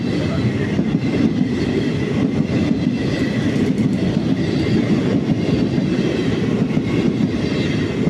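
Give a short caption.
Vintage Wagons-Lits carriages of the Venice Simplon-Orient-Express rolling past at speed.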